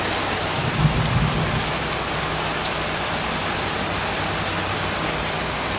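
Heavy rain falling steadily, with a brief low rumble of thunder about half a second in.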